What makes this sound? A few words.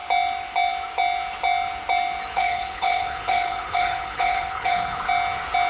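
train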